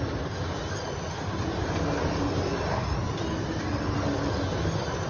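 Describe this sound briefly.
Several 1/32-scale slot cars racing around a track: the steady whir of their small electric motors and pickups running along the slots.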